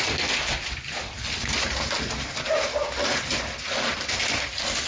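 Cocker spaniel puppies scrabbling and rustling over paper lining the floor, with a brief soft whimper about two and a half seconds in.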